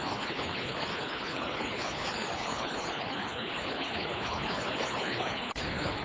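Steady rush of fast-flowing muddy floodwater, with a momentary break about five and a half seconds in.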